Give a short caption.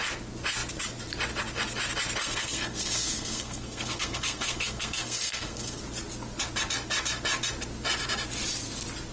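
Felt tip of an alcohol-based blender marker rubbing over colored pencil on paper in small, quick circles: a continuous fine scratching.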